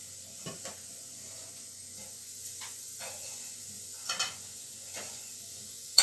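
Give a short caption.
Slotted plastic spatula scraping and knocking against a non-stick frying pan as fried sweet potato cubes are scooped out, over a soft sizzle of hot coconut oil.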